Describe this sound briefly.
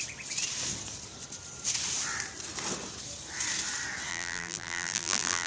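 Dry, gritty grey lumps crushed and crumbled between the hands: crackling crunches, with crumbs and powder trickling down.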